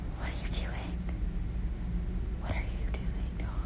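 Soft, breathy whispering close to the phone's microphone, heard twice, about two seconds apart, over a faint low steady hum.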